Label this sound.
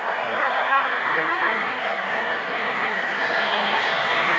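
race car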